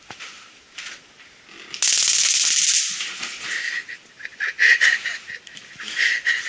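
Handheld stun gun crackling in a loud burst of very rapid electric snapping, about one and a half seconds in and lasting about a second, followed by a man laughing.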